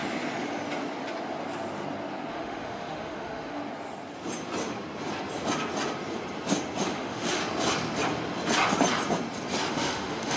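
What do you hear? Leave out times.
Diesel multiple unit passenger train running past with its engine droning steadily.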